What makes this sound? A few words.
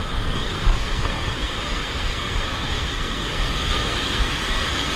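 ocean waves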